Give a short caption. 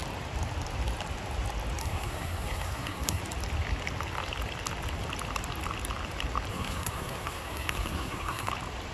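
Hot water poured in a thin, steady stream from a stainless steel cup into a pour-over coffee filter, a faint trickle as the coffee brews, with a few faint clicks.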